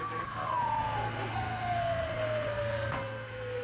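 Fire engine siren winding down: one tone rises briefly, then falls slowly and steadily in pitch. Faint voices can be heard under it at the start, and there is a single sharp click about three seconds in.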